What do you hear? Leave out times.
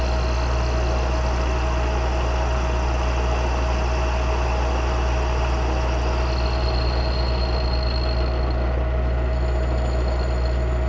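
Milling machine running an end mill at about 700 RPM, taking a deeper cut into cast iron: a steady motor hum with a steady tone.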